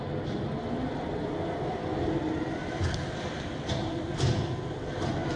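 Driverless automated guided carts running along a hospital transport tunnel: a steady running hum with a few sharp clicks and knocks.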